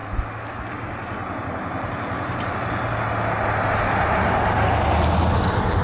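A car passing on the road, its tyre and engine noise building to a peak about five seconds in and then starting to fade, over the steady low hum of an idling ATV engine. A single short knock sounds near the start.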